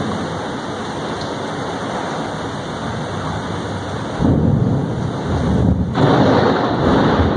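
Steady heavy rain of a severe thunderstorm. A little past halfway, thunder begins to rumble, and a sudden louder thunderclap comes about six seconds in, rolling on afterwards.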